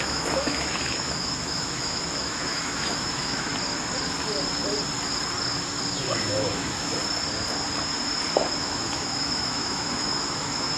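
Steady, high-pitched insect chorus, with a single sharp click about three quarters of the way through.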